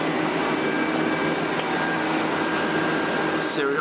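Steady hum of running shop machinery, an even noise with a few steady tones.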